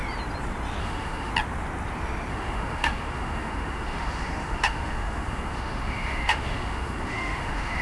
Thamesmead, UK - Southmere 3
Recorded with a stereo pair of DPA 4060s and a Marantz PMD661.